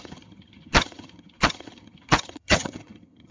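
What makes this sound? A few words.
gunshot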